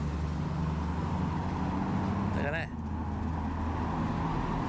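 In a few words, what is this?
car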